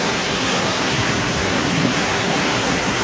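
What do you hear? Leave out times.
Steady rush of a swollen, muddy river running high with runoff after heavy rain.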